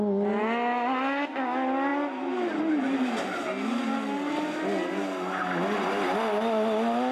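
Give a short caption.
Suzuki hatchback race car with a Kawasaki ZX-12R motorcycle inline-four engine, revved hard and climbing and dropping in pitch again and again as it accelerates, shifts and brakes between cones. Tyres squeal through the tight turns.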